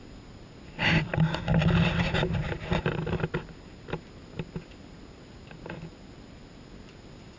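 Rustling and crinkling of paper and gift packaging being handled. It comes as one burst of about two and a half seconds starting about half a second in, then a few light taps.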